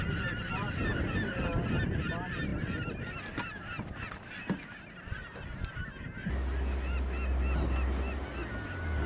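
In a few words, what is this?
seabirds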